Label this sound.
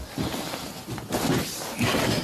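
footsteps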